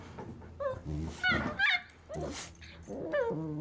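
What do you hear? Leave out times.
A senior Shiba Inu and a puppy play-fighting: a string of short, high yips and barks mixed with growls.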